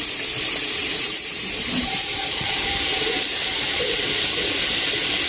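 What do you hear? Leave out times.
Steady sizzling hiss of a pot of chicken masala cooking on the fire.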